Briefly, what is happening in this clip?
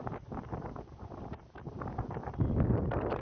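Wind buffeting the microphone.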